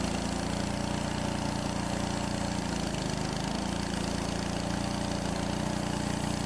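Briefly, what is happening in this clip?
Frontier OS23 portable band sawmill running, its small gasoline engine held at steady speed while the band blade cuts through a log.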